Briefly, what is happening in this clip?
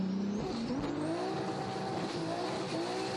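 A car doing a burnout.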